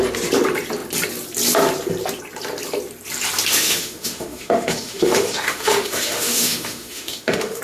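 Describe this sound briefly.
Water scooped from a bucket with a plastic cup and poured over a wet dog in a bathtub, splashing in irregular bursts with brief lulls.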